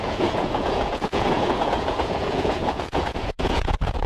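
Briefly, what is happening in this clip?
Norfolk Southern freight train passing close at trackside, covered hoppers and tank cars rolling by with a loud, steady wheel-on-rail rumble and clatter.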